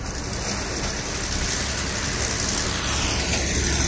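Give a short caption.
Highway traffic passing close by.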